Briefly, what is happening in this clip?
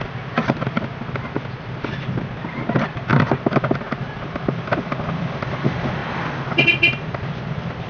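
Screwdriver backing out screws from the plastic back panel of a portable party speaker: scattered small clicks and scrapes, most of them in the later part.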